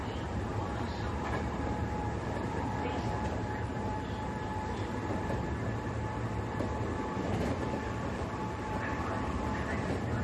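Kyoto Municipal Subway 10 series train with armature chopper control running at a steady pace: a constant rumble of wheels and running gear with a steady whine held on one pitch.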